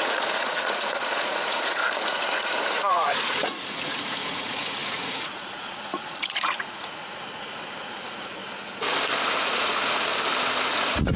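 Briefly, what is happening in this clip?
Steady hissing sizzle of a whole marinated chicken cooking in an aluminium pot over a fire, the liquid in the pot bubbling and spitting. It comes in several cut-together stretches.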